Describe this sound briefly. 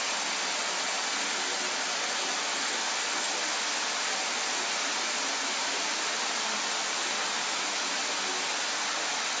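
Vacuum cleaner running steadily, a loud even rush of air drawn in at the hose nozzle.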